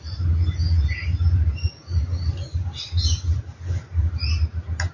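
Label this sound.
bird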